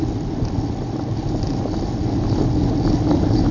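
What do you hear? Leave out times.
Wind and road rumble picked up by a bicycle-mounted camera's microphone while riding.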